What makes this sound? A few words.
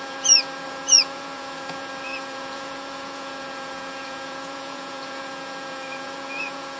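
quail chick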